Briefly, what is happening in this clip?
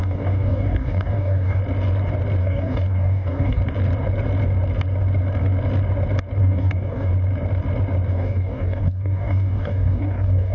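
Steady low rumble of wind buffeting and road vibration picked up by a GoPro Hero 2 mounted on a bicycle's seat post as the bike rolls along a paved path.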